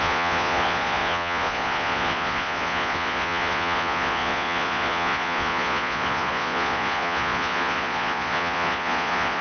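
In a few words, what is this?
applause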